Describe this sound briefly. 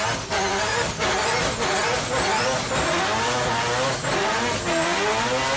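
Turbocharged four-rotor rotary race car at full throttle, heard from inside the car. The engine pitch climbs and drops again and again as it slams through quick sequential gear shifts.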